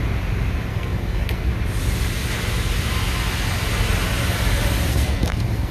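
Dodge Grand Caravan's 3.6-litre V6 idling, heard from inside the cabin, as the climate-control blower fan is turned up about one and a half seconds in, adding a steady rush of air. A sharp click near the end.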